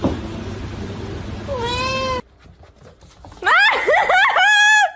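A cat meows once. Then, after a short quiet gap, a tabby kitten gives a loud run of quick, high meows, the last one drawn out longer.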